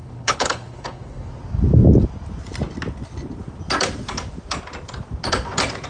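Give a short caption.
Sharp clicks and scrapes from a wooden fence gate being opened and walked through.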